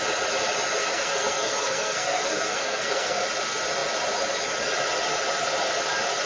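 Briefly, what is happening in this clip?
Embossing heat tool blowing hot air steadily, melting clear embossing powder on a stamped card.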